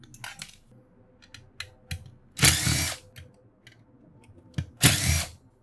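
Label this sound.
cordless drill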